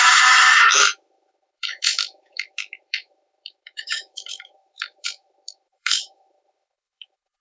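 Nuki smart lock's small geared motor running in a steady whir for about a second, driving the gear after its motor replacement, in a movement the repairer judges not right. Then a string of light plastic clicks and ticks as the lock's mechanism is handled.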